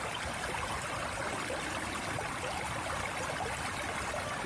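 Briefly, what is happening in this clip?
Tanew river rushing over small rapids, a steady, even rush of water.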